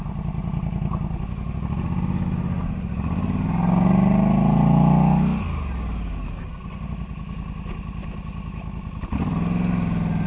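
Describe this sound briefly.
Polaris ATV engine running at low revs.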